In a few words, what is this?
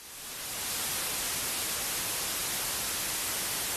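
static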